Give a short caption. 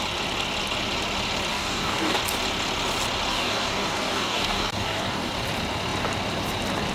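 Large vehicle engine running steadily.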